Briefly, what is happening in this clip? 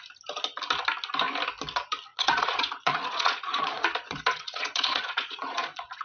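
Metal spoon stirring iced milk in a metal pot: rapid clinking of the spoon and ice cubes against the pot, in bouts with brief pauses.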